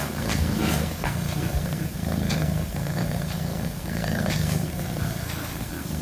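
Maine Coon kitten purring softly, a low steady purr that swells and fades about every two seconds with its breathing.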